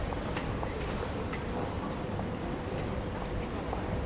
Hase, Kamakura-shi, Kanagawa-ken, Japonia - Kamakura Crossing
Street crossing in front of the Hesadera in Kamakura.